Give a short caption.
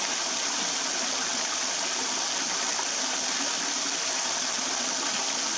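Small waterfall pouring off a rock overhang in thin strands and drops, splashing steadily onto a shallow puddle and wet ground below, an even hissing patter with no change.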